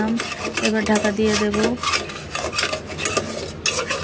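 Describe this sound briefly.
A metal spatula scraping and clinking against the inside of an aluminium pot as a watery chicken-feet and potato curry is stirred, in a quick run of scrapes and knocks.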